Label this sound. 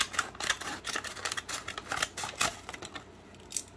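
paper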